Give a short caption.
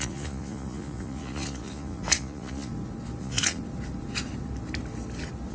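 Scattered clicks, taps and light clattering of plastic and metal console parts being handled and fitted together.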